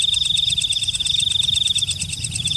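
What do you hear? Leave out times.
Green leaf-mimicking katydid (walang kecek) stridulating.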